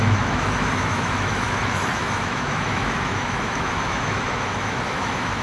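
Hot tub jets running: a steady rush of bubbling, churning water.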